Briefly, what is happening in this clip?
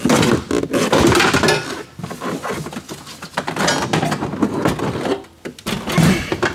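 Metal-cased Toyota Prius V hybrid drive battery pack being shifted and set into place on the car's floor: irregular thunks and knocks with metal scraping.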